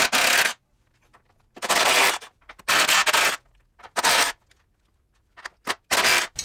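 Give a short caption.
DeWalt cordless impact driver with a deep-well socket hammering on the strut-top mounting nuts, loosening them.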